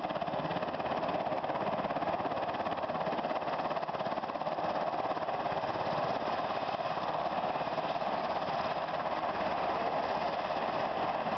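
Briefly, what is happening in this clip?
A U.S. Coast Guard MH-60 Jayhawk helicopter running on the ground with its rotors turning: a loud, steady mix of twin-turbine whine and rotor noise.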